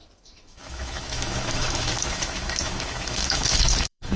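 Battered pakoras deep-frying in hot oil in a kadhai: a steady sizzle with scattered crackles, starting about a second in and broken off briefly near the end.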